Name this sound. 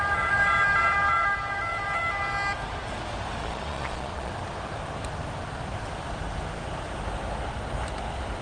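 siren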